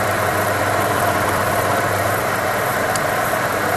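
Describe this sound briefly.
Milling machine running steadily with a constant hum, its gear cutter cutting the teeth of a 72-tooth brass wheel held in a dividing head.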